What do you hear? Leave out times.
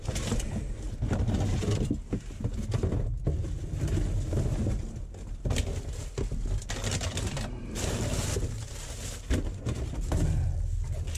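Rummaging through rubbish in a metal skip bin: irregular rustling and clattering of paper, cardboard and plastic items being pushed about by gloved hands, over a steady low rumble.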